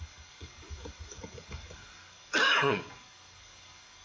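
Muffled keyboard typing, a quick irregular run of low thuds, then about two and a half seconds in a single loud cough, the loudest sound here.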